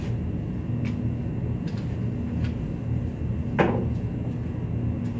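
Steady low room hum with a few faint taps, and one short clack about three and a half seconds in as the dice are gathered up from the felt craps practice table.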